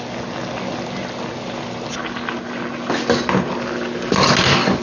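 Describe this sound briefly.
Metal ladle knocking and scraping against an aluminium pot as sauce is spooned over pieces of fish, with small splashes of sauce.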